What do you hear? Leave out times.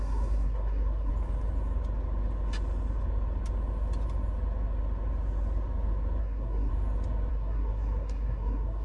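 Steady low hum of the idling Proton X70, its 1.8-litre turbocharged four-cylinder engine and cabin climate fan running, heard from inside the cabin. A few faint clicks come now and then.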